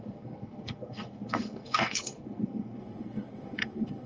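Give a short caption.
Scattered light clicks and clinks of laptop case parts and a small tool being handled during disassembly.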